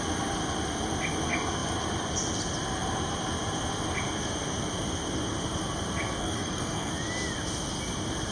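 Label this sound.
insects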